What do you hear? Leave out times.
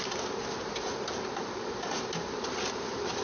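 Many honeybees buzzing steadily, with scattered sharp clicks and knocks over the hum.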